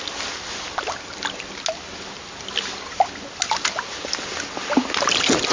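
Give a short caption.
Hooked brown trout splashing at the surface of a shallow stream as it is reeled in, over trickling water, with scattered sharp clicks.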